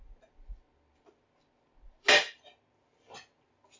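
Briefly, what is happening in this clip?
Manual motorcycle tire changer with a duck-head attachment at work.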